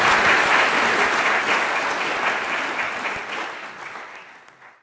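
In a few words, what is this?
applause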